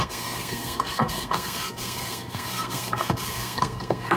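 A damp cloth rubbed back and forth over a chalk-painted wooden board, wiping the paint off; a steady scrubbing with a few sharp taps, the loudest near the end.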